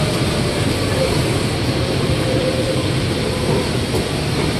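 Bangkok MRT Yellow Line rubber-tyred monorail train heard from inside its front cabin: a steady running noise of the car on its guideway, with a faint whine that sinks slowly in pitch as the train slows toward a station.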